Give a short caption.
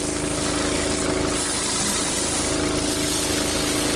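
Pressure washer engine running steadily under load, with the hiss of water spraying from a rotary surface cleaner on concrete.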